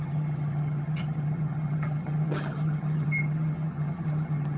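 Steady low drone inside the carriage of a DR3000 diesel multiple unit, from its diesel engine running. A light knock comes about two seconds in, and a short high beep follows just after.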